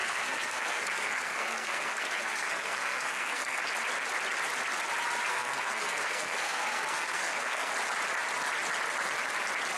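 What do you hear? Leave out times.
Theatre audience applauding steadily, a dense even clapping, with a few brief calls rising above it.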